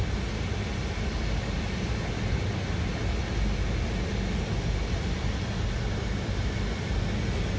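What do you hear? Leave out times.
Cabin noise of a Glastar light aircraft on its landing approach: the piston engine and propeller drone steadily under rushing air.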